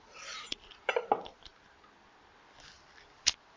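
A kitchen knife slicing smoked venison loin on a wooden cutting board: a short scrape of the blade, then a quick cluster of knocks of knife and meat against the board about half a second in, and a single sharp click near the end.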